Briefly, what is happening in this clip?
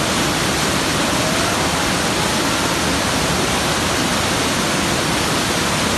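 Creek waterfall cascading over boulders: a steady, loud rush of churning whitewater with no change in level.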